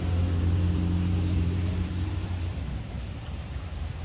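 A motor vehicle's engine running with a steady low hum, loudest for the first couple of seconds and then fading away by about three seconds in.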